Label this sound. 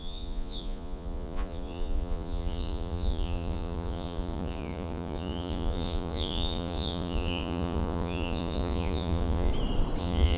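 birds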